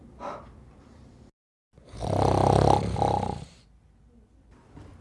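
A man snoring: one long, loud snore starting about two seconds in.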